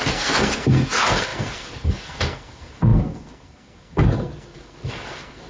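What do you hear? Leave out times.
A heavy, 75-pound integrated amplifier being set down and shifted on a cabinet top: a few dull thumps and knocks.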